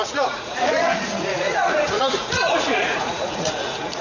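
Voices of several players calling out across the pitch, with a single sharp knock about two and a half seconds in.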